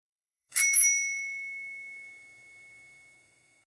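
A bicycle-type bell struck twice in quick succession about a second in; its single clear tone rings on and fades away over about three seconds.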